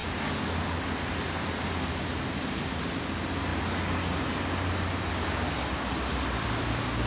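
Narrow-gauge steam tank locomotive moving slowly with its cylinder drain cocks open, giving a steady hiss of escaping steam over a low rumble.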